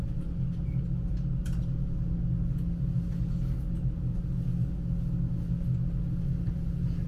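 S-Bahn train running along the track, heard from on board: a steady low rumble with a faint steady hum above it and a few light clicks.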